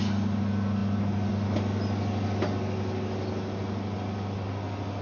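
Large 30-litre Perkins diesel engine driving a 300 kW generator, running steadily: a constant low drone, with a couple of faint clicks about one and a half and two and a half seconds in.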